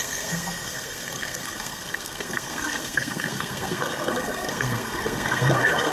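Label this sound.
scuba bubbles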